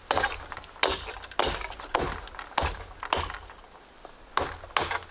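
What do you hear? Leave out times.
Dry branches being broken, with crackling and snapping.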